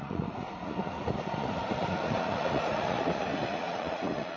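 Kiha 120 diesel railcar passing close by, its diesel engine running and its wheels rolling over the rails in a steady, loud rumble.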